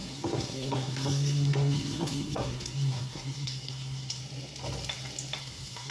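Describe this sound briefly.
Chopped garlic and sliced onion sautéing in a nonstick frying pan, sizzling, while a wooden spatula scrapes and taps against the pan as it is stirred.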